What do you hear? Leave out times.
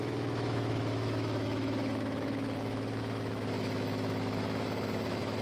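International Harvester tractor's turbocharged diesel engine running hard under load while pulling a weight transfer sled. Its pitch slowly sinks as the sled's weight builds.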